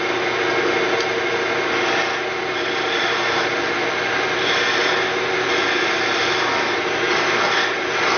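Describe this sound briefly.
Wood lathe running with a steady motor hum while a hand-held skew chisel cuts a thin spinning walnut spindle. The cutting makes a continuous rasping sound that breaks off briefly several times as the tool is lifted and set again.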